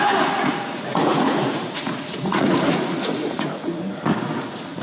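Tennis ball struck by rackets and bouncing during a rally in an indoor tennis hall: about five sharp pops, each with a short echo. The loudest comes about a second in.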